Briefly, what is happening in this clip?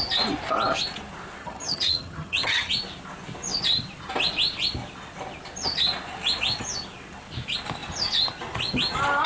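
Birds chirping.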